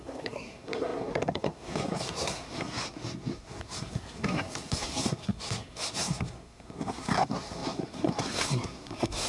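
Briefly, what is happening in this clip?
Hard plastic kick panel being worked into place under a car dashboard: irregular clicks, knocks and scraping of plastic against plastic as its tabs are pushed into their slots.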